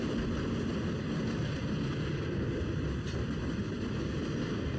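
Train of flatcars loaded with highway trailers rolling past: a loud, steady rumble of steel wheels on the rails.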